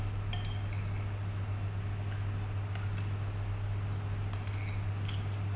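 Spoon clicking and scraping lightly on a ceramic plate of fried instant noodles and rice, with soft eating noises. The scattered small ticks follow a sharp clink right at the start, over a steady low hum.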